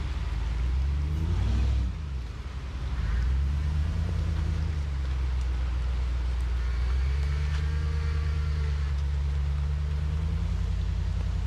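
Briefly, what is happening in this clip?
Ford Raptor pickup's engine working over a rough off-road track, its pitch rising and falling again and again as the throttle is worked.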